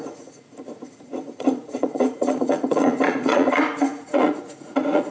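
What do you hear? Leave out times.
Hollow steel post being turned by hand onto a bolt in a shelf board.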